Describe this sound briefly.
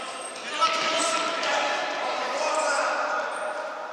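Players shouting to each other across an echoing sports hall, with several sharp thuds of a futsal ball being kicked and striking the wooden court floor.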